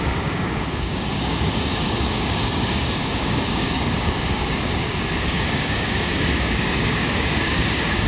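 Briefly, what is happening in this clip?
Steady rushing of Chitrakote Falls, the Indravati River pouring over a rock cliff into the pool below.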